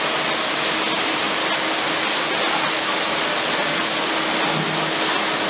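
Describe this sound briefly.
Water hose spraying hard onto a wet stone-paved alley, a loud steady rushing hiss, with a faint steady hum underneath.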